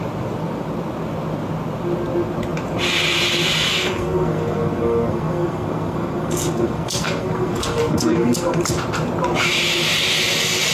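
Hissing draws on a vape and exhaled vapour: a short one at the start, another about three and a half seconds in and a longer one near the end, with a scatter of small clicks in between as the device is handled.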